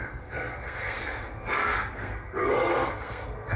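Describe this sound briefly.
A man breathing hard under exertion during a bodyweight workout.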